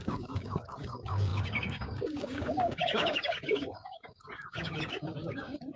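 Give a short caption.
Birds calling, with dove-like cooing among them, over small rubbing and clicking sounds of a hand and cloth smoothing wet clay.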